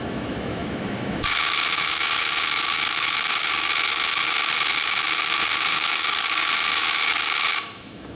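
Three 5 V HLS-14F3L relays wired as a ring oscillator, chattering so rapidly that their contacts make a steady harsh buzz. It starts suddenly with a click about a second in and cuts off abruptly near the end, when the power is switched off.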